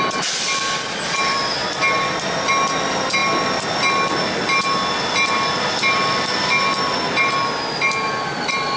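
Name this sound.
crossing bell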